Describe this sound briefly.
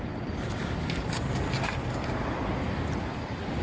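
Steady low wind rumble on the microphone, with a few sharp clicks as the car cover's tie-down straps and buckles are handled.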